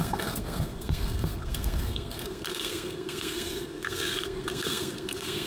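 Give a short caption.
Fingers sweeping and gathering dry ground spice powder across a rough stone grinding slab: soft scraping with scattered light clicks.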